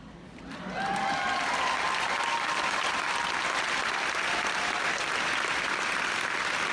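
Large audience applauding, building up over about the first second and then holding steady.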